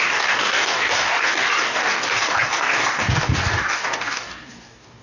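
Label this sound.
applause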